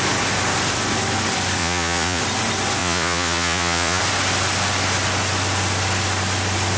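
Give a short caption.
Komatsu PC1250 excavator's six-cylinder diesel engine running steadily, a deep constant drone with a steady hiss over it.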